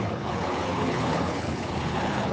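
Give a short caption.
Demolition derby cars' engines running and revving, with the pitch rising and falling several times over a dense, steady engine noise.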